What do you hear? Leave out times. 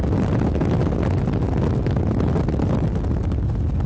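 2005 LLY Duramax 6.6-litre V8 turbodiesel in a powerboat running steadily at part throttle while cruising, with the engine hatch open. Heavy wind buffets the microphone throughout.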